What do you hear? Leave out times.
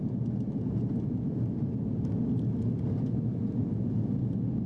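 Steady drone of an airliner in flight heard from inside the cabin, jet engines and rushing air, during its descent to land.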